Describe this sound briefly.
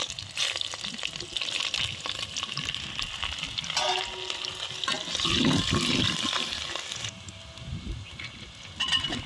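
Whole spices, garlic and chopped onion sizzling in hot oil in an aluminium pot, with a steel ladle scraping and clinking against the pot as they are stirred.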